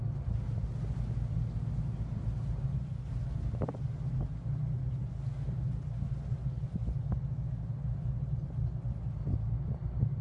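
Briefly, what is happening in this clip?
A motor yacht's engines running steadily at low speed in a low rumble as the boat cruises slowly, with wind buffeting the microphone.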